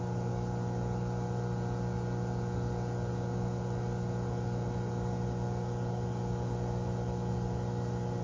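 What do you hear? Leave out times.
Steady low electrical hum made of several constant tones, unchanging, with no handling noises.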